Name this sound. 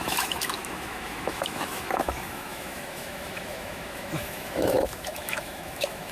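water splash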